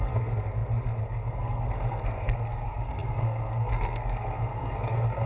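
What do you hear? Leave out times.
Bicycle riding noise picked up by a handlebar-mounted GoPro Hero 4 as the bike rolls along a paved path: a steady, loud low rumble of tyres, wind and vibration, with scattered faint ticks and rattles.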